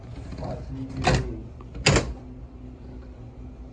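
Plastic-bagged magazine packages being handled on a metal display hook: two short crinkling clatters, about a second in and again a second later, over a faint steady hum.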